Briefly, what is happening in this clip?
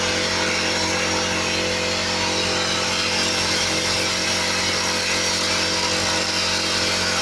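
A steady machine hum.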